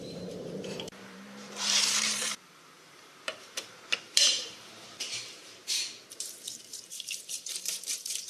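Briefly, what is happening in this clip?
A small wire brush scrubbing wet, rust-covered steel of an old folding shovel, in quick back-and-forth strokes that come in runs with short pauses.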